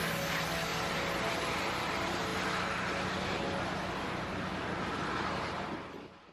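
A ferry's engines and machinery running: a steady low hum under a rushing hiss, fading out to silence about six seconds in.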